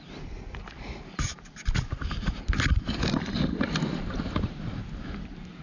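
Crunching steps and scrapes on a rocky, gravelly shoreline, an irregular run of sharp cracks and rustles that is busiest between about one and a half and four and a half seconds in, then dies down.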